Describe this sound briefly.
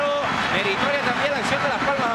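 Speech: a male television commentator talking over the steady background noise of a stadium crowd.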